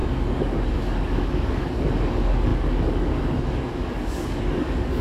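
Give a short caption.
Passenger multiple-unit train moving slowly through a station, a steady low rumble and hum of the train in motion.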